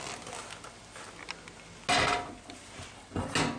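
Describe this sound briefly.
White ceramic baking dish knocked and shifted on a gas stove's iron grate.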